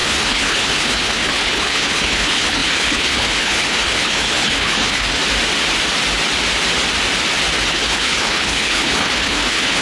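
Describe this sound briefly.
Water pouring over a sloped concrete spillway dam and splashing into the pool at its foot: a steady, even rush of falling water.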